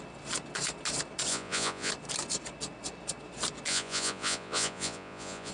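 A new deck of tarot cards being shuffled by hand: a quick, irregular run of short card clicks and slaps, a few a second.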